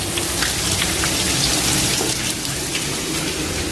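Heavy rain falling steadily: an even hiss with the ticks of single drops landing close by.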